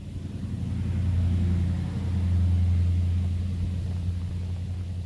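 A low engine-like rumble that swells to its loudest about two and a half seconds in and then slowly eases off.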